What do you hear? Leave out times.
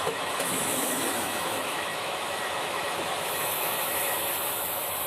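Passenger train running on the rails, a steady rumble and rail noise heard from inside the carriage.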